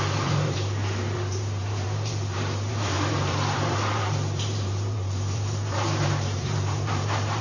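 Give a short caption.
Water spraying from a handheld shower hose onto a small dog and the tiled floor: a steady hiss, with a steady low hum underneath.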